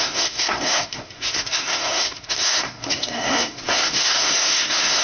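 Hands rubbing and pressing a sheet of glitter paper flat onto a card base, pressing it down so the fresh glue takes. It makes a dry, scratchy, papery rubbing in repeated strokes.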